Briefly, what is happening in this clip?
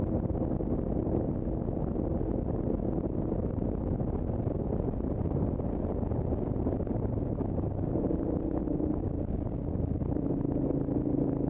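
A vehicle's engine running under way, with a steady hum whose pitch shifts a few times as the revs change, over constant road and wind noise.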